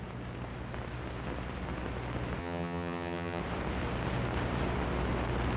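Steady low hum and hiss of an old film soundtrack, slowly growing louder.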